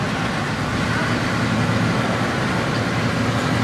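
Steady outdoor street ambience: a low, even rumble of road traffic and wind, with no single event standing out.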